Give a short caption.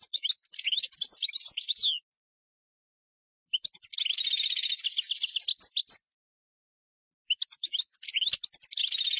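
European goldfinch singing.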